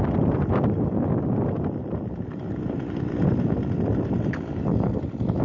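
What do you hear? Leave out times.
An axe chopping into lake ice along a chainsaw cut.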